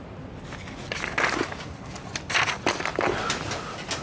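Rustling of clothing and paper, shuffling footsteps and a few sharp knocks as people grapple at close quarters in a sudden scuffle. The loudest knock comes about two and a half seconds in.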